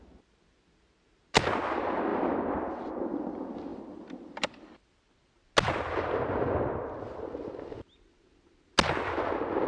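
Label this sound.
rifle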